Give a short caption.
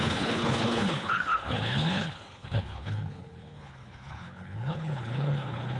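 The 4.0-litre twin-turbo V8 of a Mercedes-AMG GT Track Series revs up and down repeatedly while its rear tyres spin and squeal in smoking donuts.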